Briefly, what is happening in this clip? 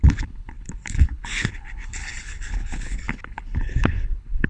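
Handling noise from a phone moved about against cloth: fabric rustling and scraping over the microphone, with scattered knocks and taps.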